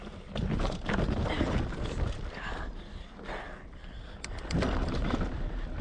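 Wind buffeting the microphone over rumbling and rattling from a mountain bike on a dirt trail, with a few sharp clicks about four seconds in.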